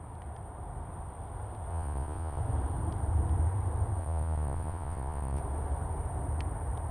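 Boeing 777-200 twin-jet on final approach, its engines a low rumble that grows louder over the first couple of seconds as it nears and then holds steady. A steady high-pitched tone sits over it, with a few faint short chirps.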